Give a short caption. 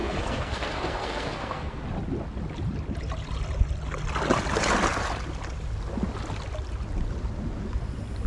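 Wind rumbling on the microphone, with sea waves washing in a few times.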